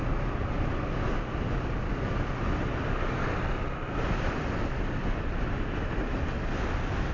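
Motorcycle riding along at a steady pace: a steady rushing sound of engine and wind noise on the microphone, with no clear engine note standing out.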